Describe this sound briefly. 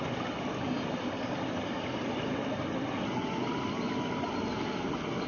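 Water rushing steadily down a narrow concrete channel and through a fine mesh fishing net set across it.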